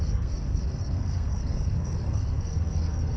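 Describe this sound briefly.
Insects chirping in a fast, even pulsing rhythm over a steady low rumble.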